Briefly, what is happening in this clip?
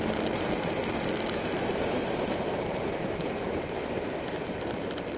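A Buell 1125R's V-twin engine running at road speed, with its note shifting slightly in pitch through the curves. Heavy wind and road noise over the bike-mounted microphone sits over the engine throughout.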